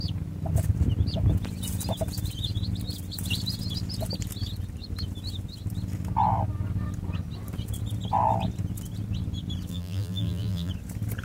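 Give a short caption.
Newly hatched chicks peeping in many short high cheeps around a broody hen.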